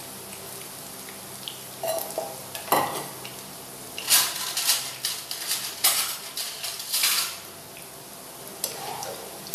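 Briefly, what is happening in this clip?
Okra frying in hot oil in a kadhai with a steady sizzle, while a metal slotted spoon scoops the pieces out and clinks and scrapes against the pan and a steel bowl.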